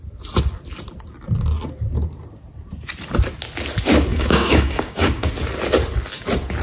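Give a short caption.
Foam-bead slime being squeezed and stretched by hand, crackling and squishing.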